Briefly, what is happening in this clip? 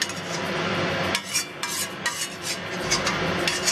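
A spatula scraping and clicking against a wok as braised shiitake mushrooms in oyster sauce are pushed out onto a plate.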